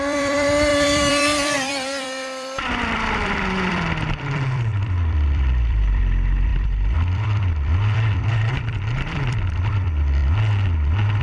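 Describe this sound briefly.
The Zenoah G32 32cc two-stroke engine of an HPI Baja RC car with a resonance pipe, revving up and dropping back repeatedly as the car accelerates and slows.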